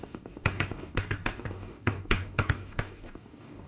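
Chalk writing on a blackboard: a run of short, faint scratchy strokes and taps as letters are written, stopping a little after three seconds in.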